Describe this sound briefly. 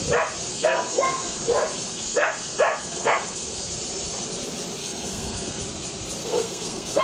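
Dogs barking in repeated quick runs of several short barks, with brief pauses between the runs.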